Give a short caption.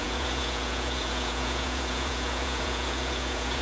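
Truck-mounted borewell drilling rig running steadily, a deep engine hum under a rushing noise as water is blown out of the bore.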